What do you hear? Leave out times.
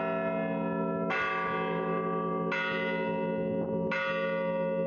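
Large bronze cathedral bells tolled by hand, the clapper pulled on a rope, ringing the traditional death toll for a Pope.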